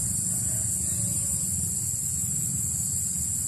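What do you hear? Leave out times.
Outdoor swamp ambience: a steady high-pitched insect drone throughout.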